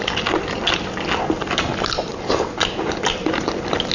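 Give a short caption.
Several people biting into and chewing sauce-glazed roasted chicken legs, a dense, irregular run of small clicks and crunches from bites and chewing.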